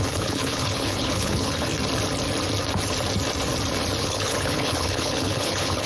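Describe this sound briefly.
Thick tomato and herb sauce bubbling as it cooks down in a steel pot.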